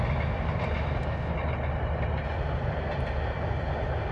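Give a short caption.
Diesel-hauled passenger train crossing a girder bridge.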